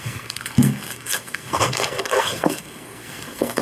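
Cardboard product box being opened and its packaging handled: faint, scattered rustles and light clicks, with a sharper click at the very start.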